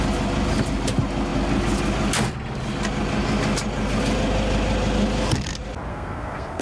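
Toyota Hilux running at idle, heard from inside its canopy-covered tray as a steady low hum. There is a sharp click about two seconds in and a thump about five seconds in as the canopy's rear window is shut, after which the sound is quieter.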